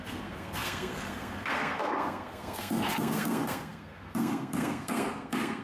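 Claw hammer driving nails into the timber brace of a plywood shuttering form: about a dozen sharp blows in quick runs of three or four.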